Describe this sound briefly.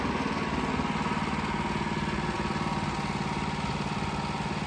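Sawmill engine running steadily while milling boards.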